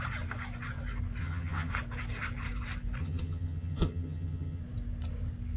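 Scratchy rustling of a glue bottle's nozzle and fingers working along the back of a small paper tag, then a single light knock about four seconds in, followed by a few faint ticks of paper being handled.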